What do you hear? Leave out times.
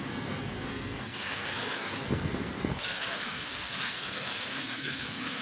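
Steady hiss of molten wax streaming from an aluminium kettle into candle moulds.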